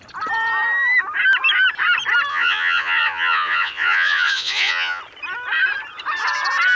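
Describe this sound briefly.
A flock of birds calling over one another.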